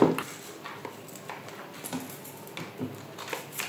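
A few faint clicks and taps of hands handling the plastic chassis parts and wiring of an RC truck, the clearest one just after the start.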